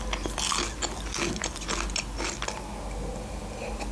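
Close-up crunchy chewing of breaded fried shrimp, a quick run of crisp crackles that thins out after about two and a half seconds.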